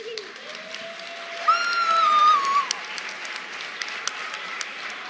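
Audience applauding, with many scattered hand claps. About one and a half seconds in, a single high voice calls out for about a second, the loudest moment, before the clapping goes on more thinly.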